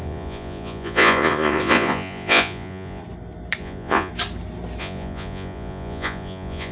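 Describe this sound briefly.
Hand-lever arbor press worked to press a copper coin ring through steel die tooling: clicks of the rack and lever and clinks of metal parts on the bench.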